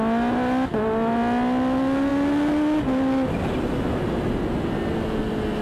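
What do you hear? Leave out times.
Sport motorcycle with an aftermarket carbon exhaust accelerating hard.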